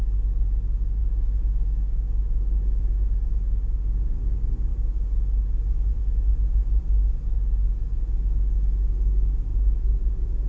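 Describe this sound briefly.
Low, steady rumble from the supercharged BMW E46 M3's straight-six idling while stationary, mixed with wind buffeting the microphone.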